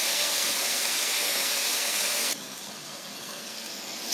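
Prawns sizzling in hot oil in a steel wok, a steady hiss that drops suddenly to a much quieter sizzle about two and a half seconds in.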